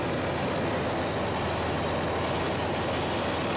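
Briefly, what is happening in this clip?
Light propeller aircraft's piston engine and propeller running steadily, heard from inside the cockpit.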